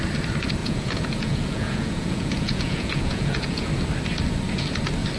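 Typing on a computer keyboard: a dozen or so light keystroke clicks at an uneven pace over a steady low background noise.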